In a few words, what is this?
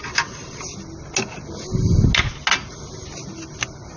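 wrench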